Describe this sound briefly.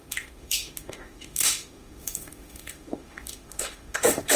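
Close-up chewing and biting on blue crab meat, with many short sharp cracks and crackles of crab shell being pulled apart by hand.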